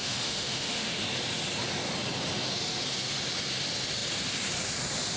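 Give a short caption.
A modified pulling tractor's engines running loud and steady at idle, with a faint high whine over a dense rushing noise and no revving.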